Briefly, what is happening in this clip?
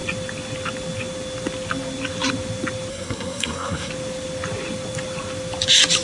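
A person quietly chewing a spoonful of a grain, black bean and corn meal, with small scattered mouth clicks over a faint steady hum.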